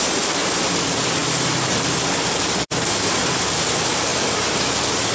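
Steady, even background hiss with a faint low hum, broken by a brief dropout about two and a half seconds in.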